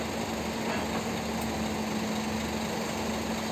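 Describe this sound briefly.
Diesel engines of a hydraulic excavator and dump trucks running steadily with a constant low hum.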